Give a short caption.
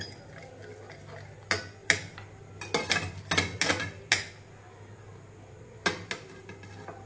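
Kitchen knife blade tapping and scraping against a plate as it presses a soft carrot mixture into a square shape: a scatter of irregular short clicks, over a faint low hum.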